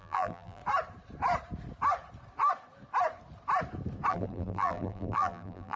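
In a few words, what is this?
dog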